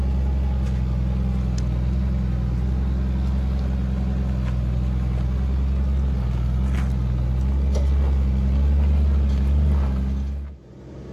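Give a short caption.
Toyota LandCruiser 80 Series four-wheel drive crawling up a rutted dirt track, its engine growing louder as it approaches and passes close, with a few sharp clicks along the way.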